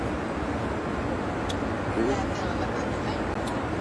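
Steady low drone of a private jet's cabin noise, the engines and rushing air heard from inside the cabin.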